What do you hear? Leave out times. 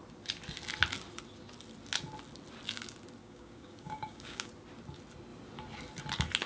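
Silicone spatula pressing and scraping softened brick cream cheese against the wall of a ceramic mixing bowl.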